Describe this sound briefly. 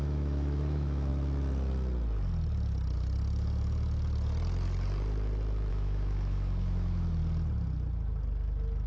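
Sporting trials car engine running loud under throttle, its revs rising and falling several times. The revs are held highest and wavering through the later middle.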